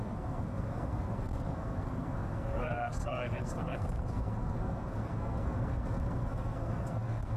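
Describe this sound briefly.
Car engine and road noise heard from inside the cabin while driving along at a steady speed, a constant drone with a low hum.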